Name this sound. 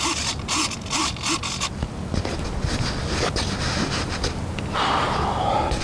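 camera handling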